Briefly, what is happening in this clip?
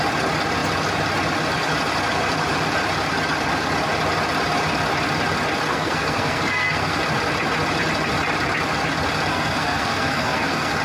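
Heavy diesel earthmoving machinery idling steadily.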